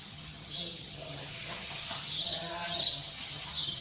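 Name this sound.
birds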